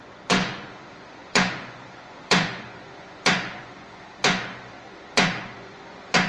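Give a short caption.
Hammer blows on a metal driver seated on a cylinder liner, knocking the liner down into the bore of a Nissan UD diesel engine block.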